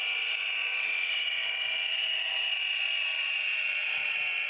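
HO-scale model diesel locomotive running up to the crossing. It gives a loud, steady, high buzzing whine with many overtones that sinks slightly in pitch.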